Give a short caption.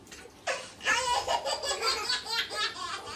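Young children laughing hard in bursts.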